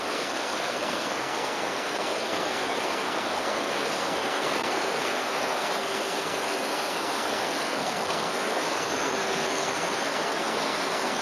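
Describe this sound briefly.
Steady rushing of the Rhine's fast current along the embankment, an even hiss without rhythm.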